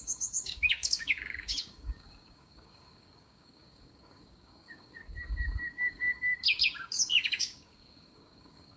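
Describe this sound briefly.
Nightingale singing: two phrases of rapid, loud notes.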